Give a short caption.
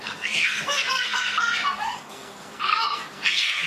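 Baby laughing hard in belly laughs, in three bouts with short pauses between them.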